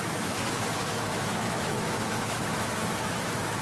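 Steady room tone: an even hiss with a low hum underneath.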